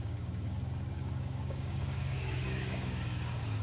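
Off-road vehicle engines running at low speed, a steady low hum that rises slightly in pitch about halfway through.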